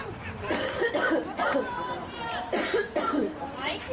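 Voices of people near the microphone talking, with several short, loud bursts of sound among them.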